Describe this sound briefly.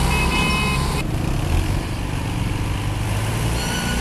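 Ghazi 65 hp tractor's diesel engine running hard under load, pulling a trolley piled with sugarcane.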